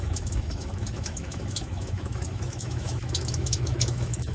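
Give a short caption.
Diesel fuel dripping and trickling from the loosened underbody fuel filter housing into a plastic drain pan, a steady patter of drops over a low hum. The fuel is draining out as the filter's pressure is released.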